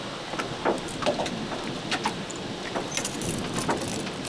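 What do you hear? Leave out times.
Irregular small metallic clicks and rattles as a fishhook is worked free from a fish's gill plate in a landing net on a metal boat deck, over a steady hiss.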